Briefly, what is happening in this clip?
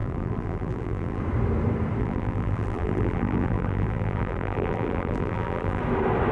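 Airbus A350-900's Rolls-Royce Trent XWB turbofans at takeoff power as the jet climbs out overhead.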